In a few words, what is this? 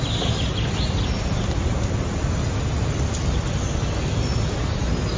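bird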